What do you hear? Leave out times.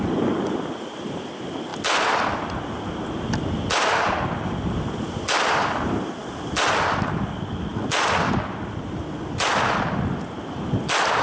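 Smith & Wesson Model 41 .22 rimfire target pistol fired at a slow, deliberate pace.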